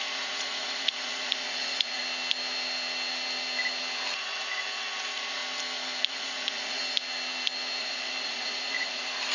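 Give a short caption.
Pygmy slow loris hiccuping.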